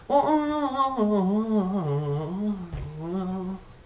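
A young man's unaccompanied wordless singing: one long wavering vocal line that slides downward in pitch, with a brief break near the end.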